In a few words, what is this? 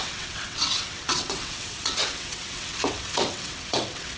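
wok stirring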